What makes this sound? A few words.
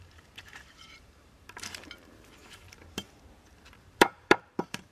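cleaver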